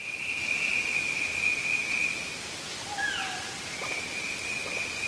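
Night-time rainforest ambience: a steady high-pitched trill in two long stretches, breaking off about halfway through and resuming. In the gap come a few short falling calls and a couple of faint soft sounds, over a low hiss.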